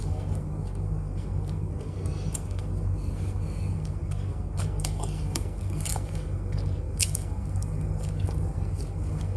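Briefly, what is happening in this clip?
Close-miked eating of a soft veg pizza slice: bites and chewing with sharp mouth clicks, over a steady low hum.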